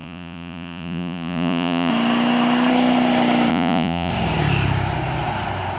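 Duramax turbodiesel V8 pickup truck accelerating hard past. The engine note climbs in pitch and loudness as it approaches, peaks, then drops and fades as it drives off.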